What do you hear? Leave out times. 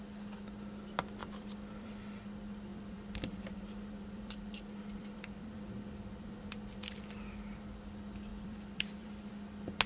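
Several sharp clicks and taps of small tools and a perfboard being handled on a workbench during soldering, spaced irregularly.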